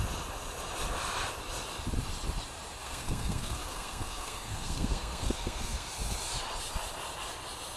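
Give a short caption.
Central Machinery 20-lb pressurized abrasive blaster firing compressed air and baking soda from its nozzle onto rusty metal.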